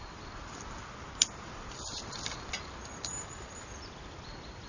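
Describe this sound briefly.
Shears snipping rose hips from a bush.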